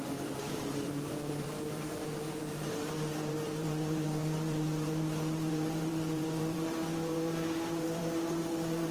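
Automatic corrugated board making machine running, a steady machine hum over mechanical noise, its pitch stepping up slightly about one and a half seconds in and again about three and a half seconds in.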